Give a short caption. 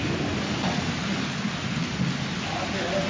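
Steady heavy rain with a low rumble of thunder running under it.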